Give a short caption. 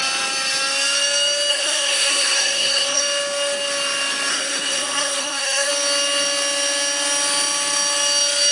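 Radio-controlled model helicopter's glow-fuel (nitro) engine and rotors running at a steady high-pitched whine.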